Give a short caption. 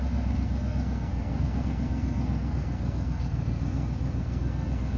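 An off-road 4x4's engine runs at low trail speed, heard from inside the cab as a steady low drone mixed with rumble from the rough dirt track.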